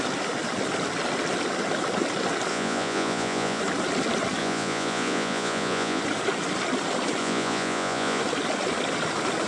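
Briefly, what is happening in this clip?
A shallow stream rushing and splashing over rocks in a loud, steady wash of water.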